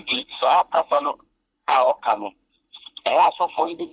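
Speech only: a person talking in short phrases, the voice narrow and thin as if heard over a telephone line.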